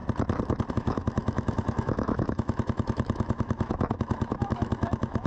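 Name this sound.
paintball marker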